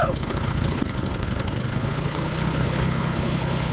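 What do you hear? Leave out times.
Small gas engine of a Harbor Freight trash pump running steadily, back in running order after being swamped by floodwater.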